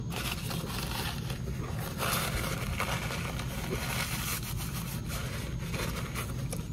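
Paper towel rustling and crinkling as it is wiped across the mouth and folded in the hands, loudest in the middle, over a low steady hum.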